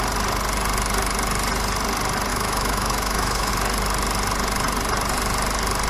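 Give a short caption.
Film projector running steadily.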